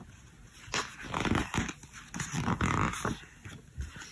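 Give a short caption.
Pages of a children's picture book being handled and turned: scattered paper rustles with a few sharp, crisp clicks.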